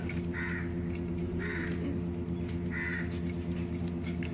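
A crow cawing three times, about a second apart, over a steady low hum.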